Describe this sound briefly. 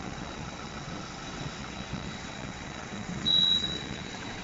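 Diesel engine of a Mahindra fuel-delivery truck running at low revs as the truck moves off slowly.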